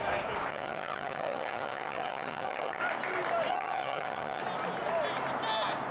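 Shouts and calls from players and spectators at a football pitch, several voices overlapping, with a few short knocks among them.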